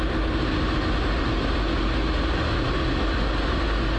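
Light aircraft's piston engine and propeller droning steadily in the cockpit during descent.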